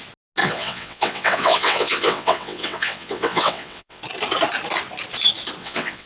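Fast typing on a computer keyboard: a faint, irregular run of key clicks with a couple of brief pauses.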